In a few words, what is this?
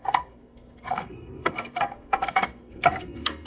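scraper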